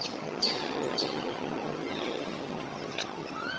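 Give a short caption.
Forest ambience.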